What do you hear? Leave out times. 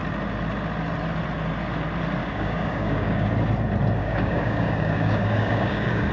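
Bobcat skid-steer loader's diesel engine running steadily.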